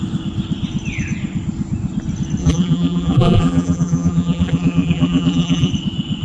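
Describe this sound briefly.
Outdoor ambience by still water.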